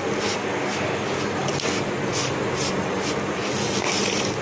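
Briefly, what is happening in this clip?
Hand mixing cooked ragi vermicelli with grated coconut and sugar in a plastic plate: soft, irregular rustling and squishing with light scrapes.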